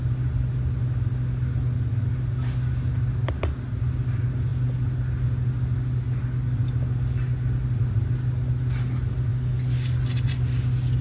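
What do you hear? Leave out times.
Steady low electrical-sounding hum with a rumble beneath it, as of a fan or air-conditioning unit running in the room.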